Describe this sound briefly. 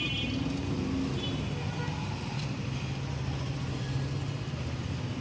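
Street traffic with engines running.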